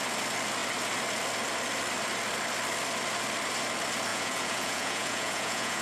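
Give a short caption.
Metal lathe running at slow speed under power feed while a pinch-type knurling tool's two opposed rollers press a diamond knurl into a one-inch bar: a steady mechanical whir with faint steady high tones.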